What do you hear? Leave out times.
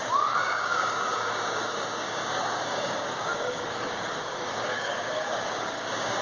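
Indoor swimming pool hall ambience: a steady wash of splashing, churning water with faint voices echoing off the hard walls.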